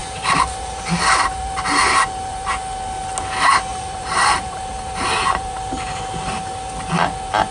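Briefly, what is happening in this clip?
A steel pin being worked by hand in a freshly sleeved shaft bore of an LT230 transfer case.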